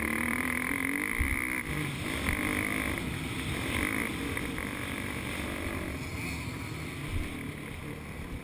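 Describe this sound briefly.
Kawasaki KX125 two-stroke dirt bike engine heard from on board at riding speed, revving up and down through the gears.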